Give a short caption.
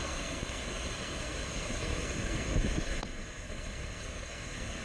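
Shallow creek water running with wind rumbling on the microphone.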